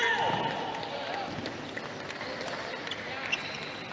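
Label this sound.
table tennis ball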